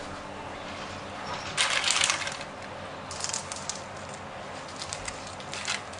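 Chef's knife cutting through the baked crust of a focaccia pizza, giving a few short crunchy crackles, the loudest about two seconds in.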